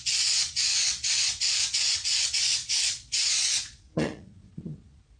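Aerosol can of 2P-10 CA glue activator spraying in about ten short bursts over four seconds, misting the superglue so it sets at once. A sharp knock follows, then a softer thump.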